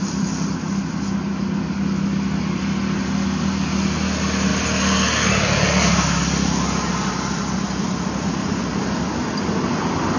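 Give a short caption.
Road traffic.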